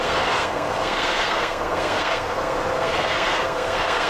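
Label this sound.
machine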